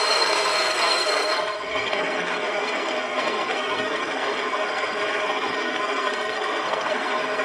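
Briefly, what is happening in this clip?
Metal lathe spinning a small crankshaft in a four-jaw chuck.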